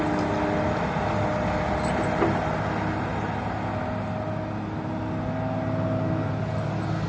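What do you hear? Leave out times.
A Komatsu PC200-6 excavator's diesel engine and hydraulics run steadily under load, with a whine whose pitch and strength shift as the boom swings and the bucket digs and dumps. A few sharp knocks come through.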